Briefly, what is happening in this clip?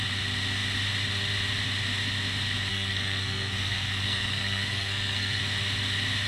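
Electric motor and propeller of a Skywalker 1900mm FPV plane running steadily in flight, with wind rushing past.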